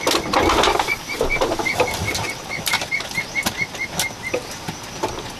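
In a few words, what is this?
fishing net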